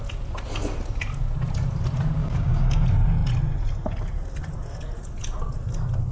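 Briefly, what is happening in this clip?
Two people eating rice and dal with their hands: close chewing and wet mouth sounds, with many small clicks and the squish of fingers working rice into dal on steel plates.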